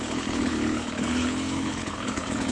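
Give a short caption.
Two-stroke dirt bike engine running on a trail ride, its revs rising and falling over and over with the throttle.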